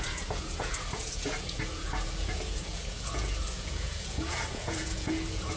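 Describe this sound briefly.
Fingers scraping thick spice paste off a steel plate into a clay pot: small scattered scrapes and clicks.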